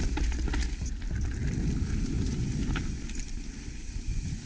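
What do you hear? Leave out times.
Mountain bike riding downhill over a rough trail: a steady wind rumble on the microphone, with scattered clicks and rattles from the tyres and bike.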